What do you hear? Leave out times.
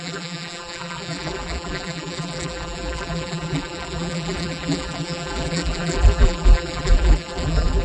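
Steady outdoor background hiss.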